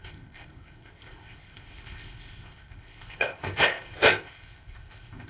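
Tomato fish stew simmering in a frying pan, a steady low bubbling and sizzling. About three and a half seconds in, a quick run of three or four loud knocks at the pan.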